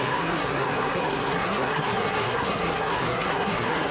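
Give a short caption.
Heavy rain pouring onto a car's roof and windshield, heard from inside the car as a steady, even rush of rain.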